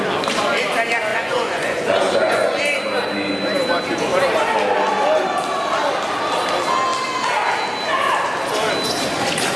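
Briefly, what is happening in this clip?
Echoing hall ambience of people talking and calling out during a foil fencing bout, with scattered sharp clicks of blades and footwork on the piste and a faint high steady tone that comes and goes.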